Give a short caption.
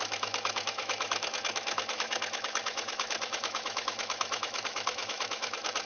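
Electric sewing machine running at a steady speed, the needle stitching in a rapid, even rhythm over a low motor hum.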